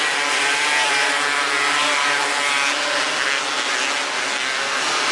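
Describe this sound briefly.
A pack of 270cc micro sprint cars racing, several engines at high revs together, their pitches wavering up and down.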